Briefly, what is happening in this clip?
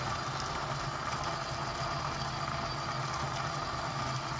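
Breville BCG-6500XL conical burr coffee grinder's small electric motor running steadily, grinding beans through the cone burrs.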